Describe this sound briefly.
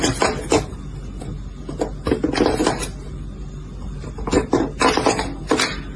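Plastic desk cable-grommet cap clattering against its ring as it is pushed up from below and falls back, in about four bursts of rapid clicks.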